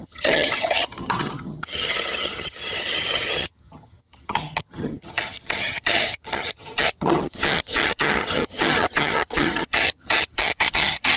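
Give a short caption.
Close-up handling of food and kitchenware.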